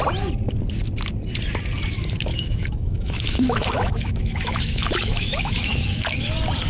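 Shallow pond water sloshing and trickling, with scattered small splashes and clicks, over a steady low rumble.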